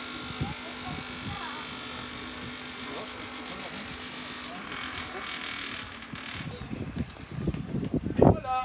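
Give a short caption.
Electric cotton candy machine's spinning head running with a steady motor hum as candy floss is spun.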